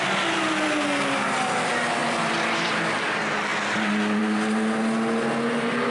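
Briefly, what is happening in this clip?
Several race car engines running on the circuit at once, their pitch rising and falling as the cars accelerate and pass by.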